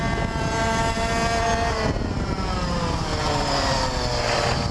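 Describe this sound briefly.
Mini bike engine heard close up while racing, revving hard and pulling back: its pitch climbs on each straight and falls away into each corner, over and over. Low wind rumble on the microphone runs beneath it.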